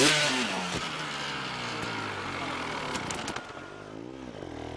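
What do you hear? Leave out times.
Enduro dirt bike engines revving up and down in quick bursts as the bikes climb steep ground.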